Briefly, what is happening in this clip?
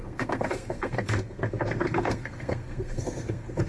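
Irregular light plastic clicks and taps.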